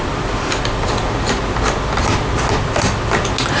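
Light, irregular clicks of a screwdriver working loose the captive screw on a laptop's plastic hard-drive cover, with the sharpest clicks in the second half.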